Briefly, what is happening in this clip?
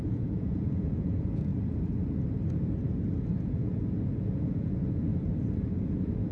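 Boeing 737-900's CFM56-7B jet engines at takeoff thrust, heard from a cabin window seat over the wing through liftoff and initial climb: a loud, steady rumble with a faint high whine above it.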